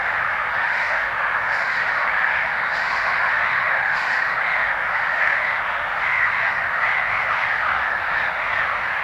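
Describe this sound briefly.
Gull breeding colony calling all at once in a dense, unbroken chorus, including the display calls of Mediterranean gulls.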